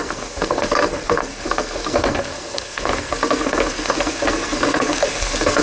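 Diced carrots and minced shallots sautéing in a pan, a steady sizzle with a dense run of quick clicks and scrapes as they are stirred with a wooden spoon.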